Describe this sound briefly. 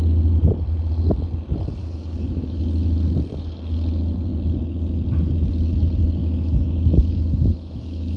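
Small fishing boat's engine running steadily as the boat passes at speed: a continuous low drone.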